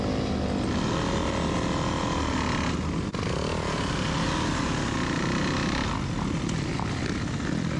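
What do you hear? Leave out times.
Dirt bike engine running on a motocross track.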